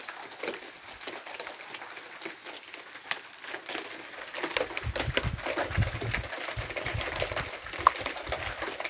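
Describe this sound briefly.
Rain falling, heard as a faint, even patter of many small drops.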